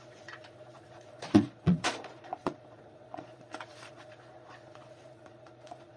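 A few sharp knocks and clatters from handling the e-bike's battery case, bunched between about one and a half and three seconds in, over a steady low hum.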